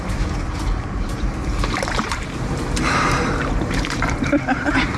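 A hooked fish splashing at the water's surface beside a fishing raft as it is reeled in, about three to four seconds in, over a steady low rumble.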